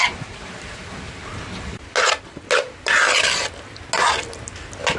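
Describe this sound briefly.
A metal spoon clinks and scrapes against a metal pan in sharp, irregular knocks as it stirs chicken pieces through a thick sauce.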